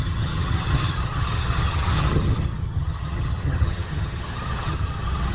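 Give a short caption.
Kubota M6040SU tractor's diesel engine running steadily under load as the tractor drives through deep mud, with wind buffeting the microphone.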